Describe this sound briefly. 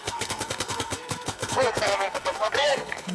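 Paintball markers firing: a few scattered shots.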